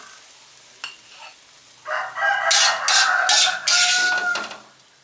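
A rooster crows once, starting about one and a half seconds in and lasting nearly three seconds, ending on a held note. Under it, a metal spatula scrapes and knocks against the wok a few times as food is scooped out.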